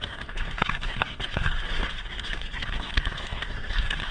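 Mountain bike tyres rolling over loose gravel and dirt, a continuous irregular crackle and crunch of small stones.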